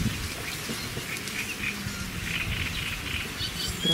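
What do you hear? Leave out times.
Small birds chirping on and off over a low steady rumble.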